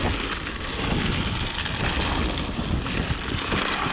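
Wind rushing over an action camera's microphone on a fast downhill mountain-bike descent, with the steady rumble of riding over the trail.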